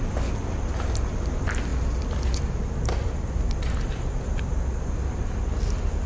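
Footsteps on rubble and grit, short crisp crunches at an irregular walking pace, over a steady low rumble on the microphone.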